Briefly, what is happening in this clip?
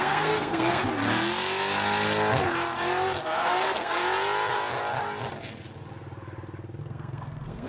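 A Mast Motorsport LS7 V8 in a Nissan 200SX S13 pick-up drift car revving hard through a drift. The pitch swings up and down as the throttle is worked, with tyres squealing under the smoke.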